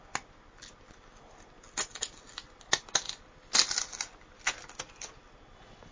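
Protective backing film being peeled off the new adhesive on a replacement tablet digitizer glass: a quiet run of dry crackles and clicks, loudest about three and a half seconds in.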